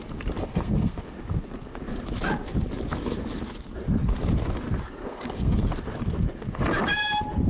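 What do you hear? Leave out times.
Mountain bike riding fast down a dirt forest trail, heard from a camera on the rider: a steady rush of wind and tyre noise with irregular knocks and rattles as the bike goes over bumps.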